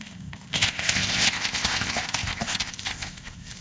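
Packaging crinkling and rustling as it is handled, starting about a second in and fading out near the end.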